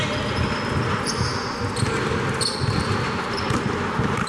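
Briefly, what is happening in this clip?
Basketball game in play: the ball bouncing and players' footsteps, with sneakers squeaking on the court in short high squeaks several times.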